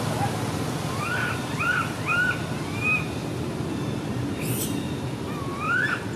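Baby macaque crying: four short, arching cries in quick succession, then one longer rising cry near the end. A brief sharp high-pitched sound comes about halfway through.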